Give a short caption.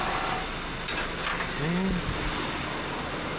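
Two Holley electric inline fuel pumps running together with a steady hum while the fuel system is primed.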